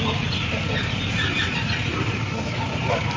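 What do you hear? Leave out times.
Chickens clucking now and then, in short scattered calls over a steady low background noise.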